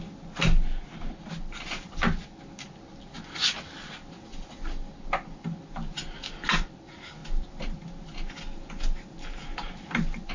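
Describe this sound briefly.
Scattered clicks and knocks of metal parts being handled and fitted by hand at an e-scooter's rear wheel axle and its mounting plate.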